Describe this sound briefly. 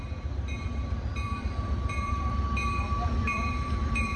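Trinity Railway Express commuter train of Bombardier bilevel cars pulling into a platform.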